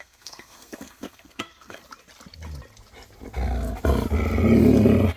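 A grey husky-type dog being petted gives a low, rough growling grumble for about two seconds near the end, after a stretch of faint clicks and taps.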